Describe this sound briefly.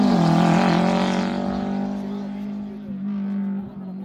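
Rally cars on a tarmac stage, one after another, running hard towards the microphone and past.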